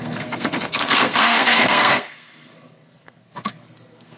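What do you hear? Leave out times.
Collision-repair pulling setup: a Milwaukee cordless impact wrench hammers in short bursts as it tightens a pulling clamp onto the rear body panel, with metal clanks of clamps and chain.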